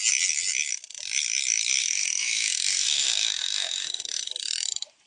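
Fishing reel being cranked, a rapid ratcheting clicking as a hooked king mackerel is reeled in to the boat. The clicking dips briefly about half a second in and stops for a moment near the end.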